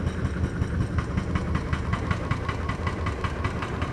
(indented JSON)
{
  "title": "berlin: liberda-/manitiusstraße - the city, the country & me: demolition of a supermarket",
  "date": "2012-02-03 12:49:00",
  "description": "excavator with mounted jackhammer demolishes the foundation of a supermarket\nthe city, the country & me: february 3, 2012",
  "latitude": "52.49",
  "longitude": "13.43",
  "altitude": "40",
  "timezone": "Europe/Berlin"
}